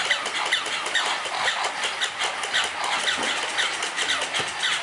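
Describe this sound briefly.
Battery-powered walking plush toy dogs: small motors and gears running.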